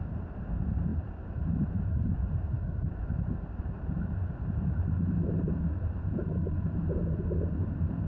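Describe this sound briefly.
Wind buffeting the microphone in uneven gusts, over a faint steady low drone of a distant engine.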